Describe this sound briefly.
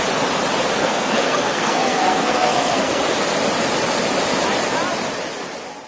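Steady rush of a waterfall and river cascade, with faint voices in the distance.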